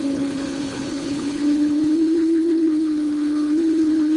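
Vitamix blender motor running steadily, blending a smoothie while the tamper is pushed down into the jar. The whine rises slightly in pitch about one and a half seconds in.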